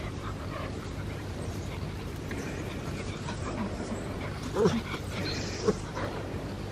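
Dogs at play, with two short dog vocalizations about a second apart a little past the middle.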